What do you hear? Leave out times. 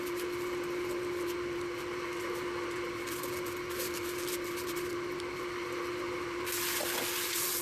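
A hand working chicken pieces through dry, crumbly breading mix: faint gritty rustling and crackling, over a steady hum.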